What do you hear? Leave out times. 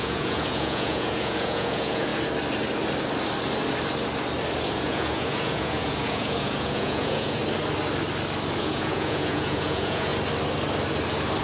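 Gypsum plaster sprayed from a plastering machine's spray gun onto a wall: a steady, loud hiss of compressed air and spraying plaster, over a steady low hum from the machine.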